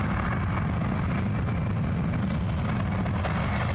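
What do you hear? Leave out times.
Boeing C-17 Globemaster III on landing approach.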